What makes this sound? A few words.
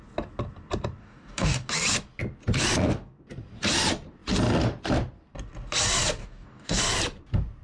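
drill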